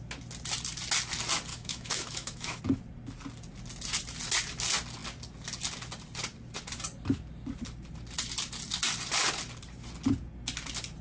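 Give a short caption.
Foil basketball trading-card packs being torn open and crinkled by hand.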